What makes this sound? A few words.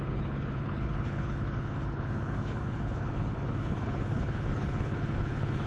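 boat engine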